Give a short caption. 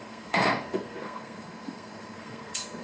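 Wine glasses handled on a wooden table: a few short, light knocks and clinks.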